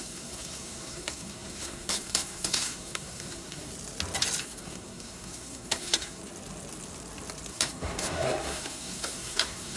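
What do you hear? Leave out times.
Chopped kokoreç sizzling on a flat steel griddle, with frequent irregular sharp clacks and scrapes of a metal spatula chopping and turning it.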